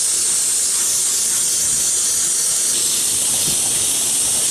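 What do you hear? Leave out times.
Compressed-air spray gun hissing steadily as it atomizes wood stain, a sharp, even hiss with no let-up.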